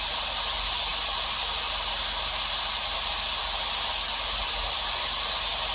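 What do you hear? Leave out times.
Khadas Mind 2 mini PC's cooling fan running: a steady, high-pitched airy hiss. It is a little noisy, typical of the Core Ultra 7 155H running hot.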